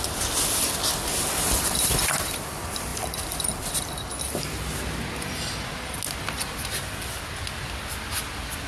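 A puppy scrambling in a collapsible fabric play tunnel: rustling with a few sharp clicks and rattles, the loudest cluster about one and a half seconds in and another single click later on.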